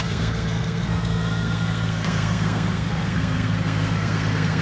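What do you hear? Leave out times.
Kubota tracked combine harvester's diesel engine running steadily as the machine drives across wet ground.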